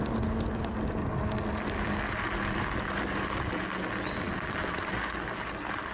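Wind buffeting the camera's built-in microphone as a folding e-bike rides along a gravel path, with tyre crunch and clicks from the path surface. Under it is a steady hum from the bike's motor. The rumble and the hum both ease off about three and a half seconds in.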